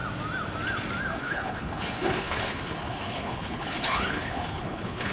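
Animal calls: a quick run of about five repeated wavering high notes, then a single rising call about three and a half seconds in, over steady outdoor background noise. A brief burst of noise comes near the end.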